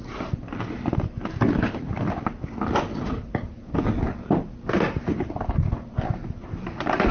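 Irregular crackling, rustling and scraping of a fashion doll's cardboard and plastic packaging being pulled and peeled away from the doll, with a few sharper clicks.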